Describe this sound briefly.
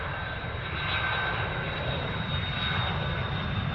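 Dassault Falcon 900EX's three Honeywell TFE731 turbofan engines spooling up for take-off.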